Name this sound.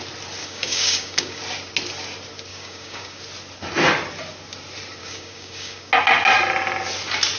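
frying food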